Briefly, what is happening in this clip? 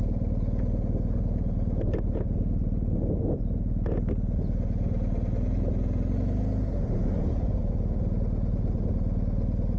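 BMW R1250GS Adventure's boxer-twin engine running under way at low road speed. Its pitch steps up and down as the bike speeds up, changes gear and slows.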